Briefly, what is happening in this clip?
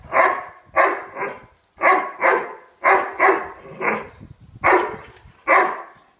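A Doberman barking loudly and over and over, in quick runs of two to four sharp barks, with short pauses between them. It is barking at a ball on command while holding position at its handler's leg.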